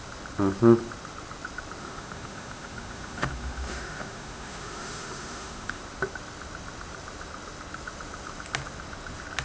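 A few sharp clicks from a small spot welder as the wire ends touch its terminals, welding silver wire to nichrome wire, mostly in the second half. A faint fast ticking runs underneath.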